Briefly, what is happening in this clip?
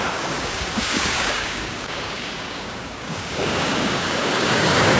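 Small sea waves breaking and washing up a pebble beach.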